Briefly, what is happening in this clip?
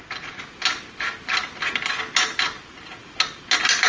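Light metallic clicks and clinks of a steel nut and washers being spun down a threaded bolt by hand, setting a blind rivet nut.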